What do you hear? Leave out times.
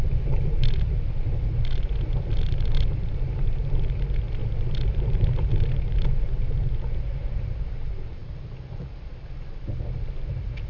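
Toyota Land Cruiser 80 series driving on a dirt trail.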